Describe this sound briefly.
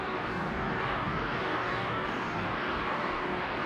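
Boeing 777 freighter's twin turbofan engines on landing.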